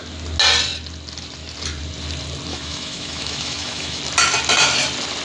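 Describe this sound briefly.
A spatula scraping and stirring fish pieces, tomato and shallot around a wok in a few quick strokes, six in all, in clusters. Steady sizzling from the frying food runs underneath.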